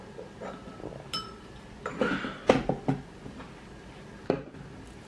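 Chopsticks clicking and clinking against ceramic bowls and plates while eating: scattered light taps, one short ringing clink about a second in, and a busier cluster of knocks around the middle.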